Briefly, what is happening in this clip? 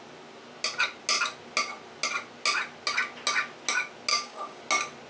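A metal spoon knocking and clinking against a mixing bowl and a metal baking pan as mac and cheese is scraped out of the bowl.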